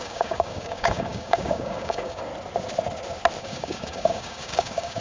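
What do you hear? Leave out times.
Footsteps on pavement with irregular sharp clicks and knocks of gear, heard close up through a body-worn camera.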